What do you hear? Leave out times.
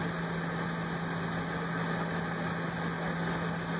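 Jet airliner engines running at taxi power, heard from inside the passenger cabin: a steady low drone over an even rushing hiss.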